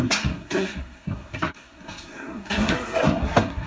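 Voices of people scuffling about, with a series of sharp knocks and thumps in the first couple of seconds.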